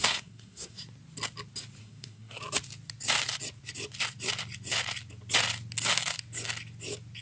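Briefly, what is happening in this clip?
Ferro rod being scraped hard with a steel striker over a bundle of dry grass, sagebrush bark and juniper bark.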